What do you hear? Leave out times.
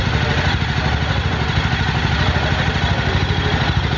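2020 Jawa Classic's single-cylinder engine idling steadily through its exhaust: an even, low, fast beat of exhaust pulses.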